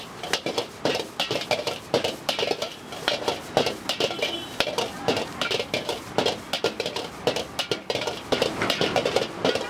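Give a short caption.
Egg fried rice sizzling in a large wok over a gas burner.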